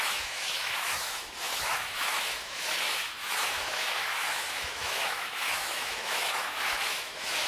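Coarse hand float (desempoladeira) scraping over fresh cement render on a wall in quick back-and-forth strokes, about two to three a second. This is the float pass that breaks up the screeded surface and leaves it rough, to give the wall covering better adhesion.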